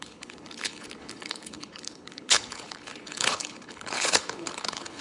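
Foil trading-card pack wrapper crinkling and tearing as it is opened by hand: an uneven run of crackly rustles, loudest about two and a half seconds in and again a little before the end.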